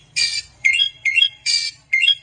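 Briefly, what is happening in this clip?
Caged samyong songbird singing loudly: fast runs of sharp chirps and whistled notes that keep changing phrase.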